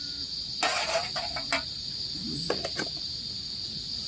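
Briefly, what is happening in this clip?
Steady high-pitched insect chirring, with a few scattered knocks and clatters.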